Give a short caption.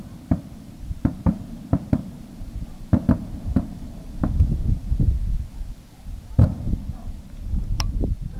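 Distant aerial fireworks exploding.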